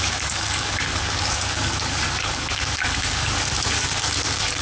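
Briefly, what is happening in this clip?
Battered onion fritters frying in hot oil in a pan.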